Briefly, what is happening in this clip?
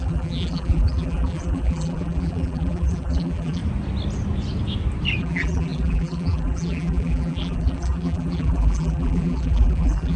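Small birds chirping, many short high calls scattered throughout.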